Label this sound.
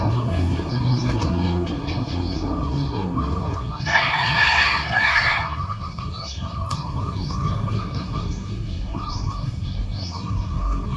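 rooster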